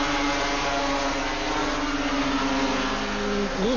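250cc Yamaha production racing motorcycles running at high revs, one steady engine note sinking slightly in pitch. Near the end a second, lower engine note comes in, with a brief dip and rise in pitch.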